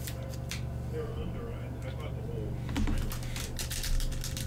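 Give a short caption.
Foil trading-card pack being torn open and crinkled by hand.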